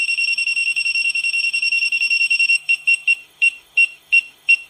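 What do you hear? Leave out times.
A clamp meter's no-contact voltage sensor beeps high-pitched near a live mains cord, signalling that AC voltage is detected.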